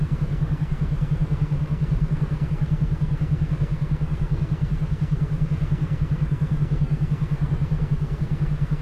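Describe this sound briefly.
Brainwave-entrainment beat track: a steady low hum that pulses rapidly, over a constant rushing noise, unchanging throughout.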